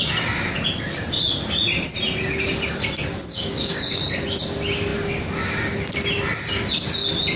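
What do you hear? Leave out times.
Many small birds chirping together in a busy, overlapping chorus of short high calls.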